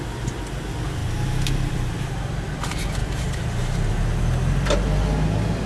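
Car engine and road noise heard from inside the cabin as the car pulls away and gathers speed, its low hum growing steadily louder. A few light clicks come over it.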